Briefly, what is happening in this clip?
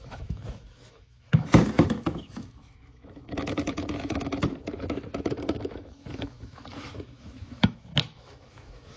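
Knocks, bumps and scraping of objects being handled, with no vacuum motor running.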